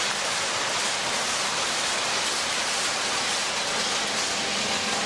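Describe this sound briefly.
Can baler running as used aluminium beverage cans ride up its conveyor into the press: a steady, dense, hiss-like clatter of metal cans.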